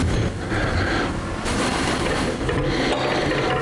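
Loud rustling and bumping from a body-worn microphone rubbing against clothing as the wearer walks.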